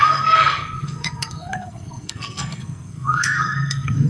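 Chickens calling in the background: a drawn-out call in the first second and another rising into a held note near the end, with a few faint light clicks between.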